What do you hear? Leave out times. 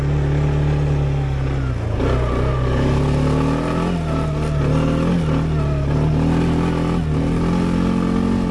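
Loncin XWolf 300 ATV engine running at a steady pitch.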